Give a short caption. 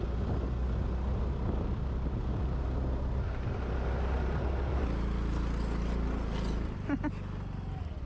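Yamaha scooter engine running while riding, with a steady hum under road and wind noise.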